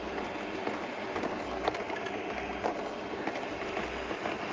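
Stand mixer's motor running steadily as it works a soft, sticky dough, with a low drone and faint scattered ticks of the spatula against the steel bowl.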